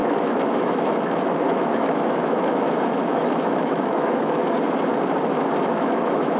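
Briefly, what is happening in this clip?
Steady cabin noise inside an Airbus A321-211 airliner in flight: the hum of its CFM56 turbofan engines mixed with rushing airflow, unchanging throughout.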